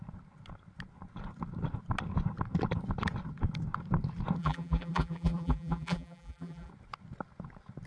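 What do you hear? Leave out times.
Footsteps of people walking on a dirt forest path strewn with dry leaves, an irregular run of soft steps and small crunches with low rumble from the handheld phone moving.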